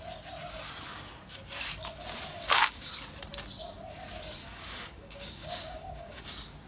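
Dry, crumbly cement powder poured in a stream into a metal basin of wet cement paste, a steady soft hiss with one sharp knock about two and a half seconds in. Behind it a dove coos again and again, about every two seconds.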